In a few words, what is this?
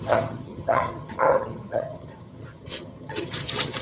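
plastic packets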